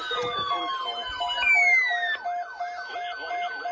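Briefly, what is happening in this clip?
Several NOAA weather radios sounding their alert alarms together for a tornado watch. Their alarms overlap.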